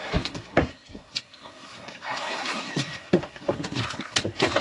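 Wind and water noise aboard a small boat at sea, with scattered sharp knocks and clicks.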